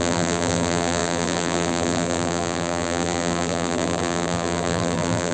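Steady rushing of moving water. The hiss thins out suddenly near the end.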